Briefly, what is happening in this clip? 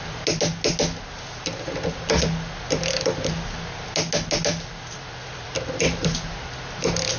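Ratcheting torque wrench clicking in short, irregular runs as the ring gear bolts on a Dana 30 differential carrier are tightened to 50 foot-pounds.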